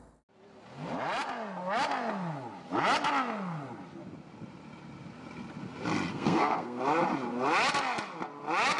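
An Audi R8's 5.2-litre V10 engine fading as the car drives off, cut off abruptly under half a second in. Then an engine revs in a string of blips, each rising and falling in pitch: two spaced apart, then several close together near the end.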